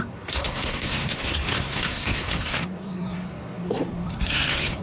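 Dry crunching and rustling for about two seconds, then quieter, with a faint steady low hum and a brief hiss near the end.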